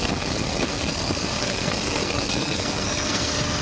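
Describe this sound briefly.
Helicopter rotor and engine noise with wind buffeting the microphone through the open doorway. It is loud and steady throughout.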